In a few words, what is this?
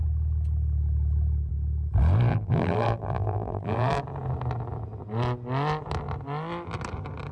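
car exhaust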